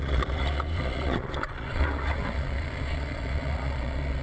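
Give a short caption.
A Formula Offroad buggy's engine running hard, heard from a camera mounted on the car, as it charges a steep climb and rolls over.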